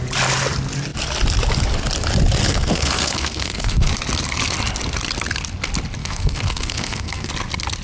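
A wet fishing keepnet full of crucian carp hauled up out of the water and laid on wooden boards: a rush of water pouring off the mesh in the first second, then a dense crackle of dripping, rustling mesh and small knocks.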